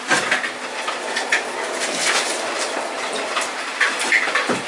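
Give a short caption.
Scattered light clicks and knocks of small tools and materials being handled during shelf-building work.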